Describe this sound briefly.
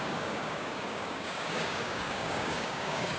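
Small ocean waves breaking and washing up a sandy shore: a continuous rush of surf with gentle swells and easings.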